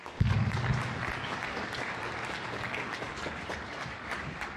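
Audience applauding: a dense clatter of many hands clapping that comes in strongly about half a second in and holds steady.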